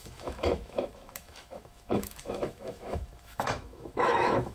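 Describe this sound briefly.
Keyway broach being pushed through a model-engine flywheel's bore with an arbor press, cutting a 3/32 in keyway.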